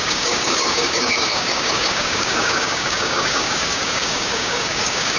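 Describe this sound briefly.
Toothbrush bristles scrubbing through a hedgehog's quills: a scratchy rasping in rapid strokes as matted food is worked out.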